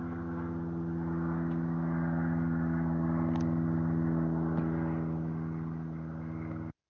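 A steady low mechanical hum made of several held tones, unchanging, that cuts off suddenly about six and a half seconds in.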